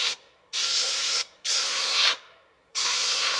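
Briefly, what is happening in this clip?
Siphon-feed airbrush spraying thinned ink.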